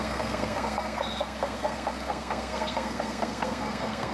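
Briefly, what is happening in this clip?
Shantui DH17C2 bulldozer at work in sand: its diesel engine drones steadily under a dense, rapid rattle of clicks and clanks.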